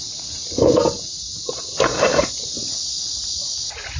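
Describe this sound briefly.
Outdoor ambience.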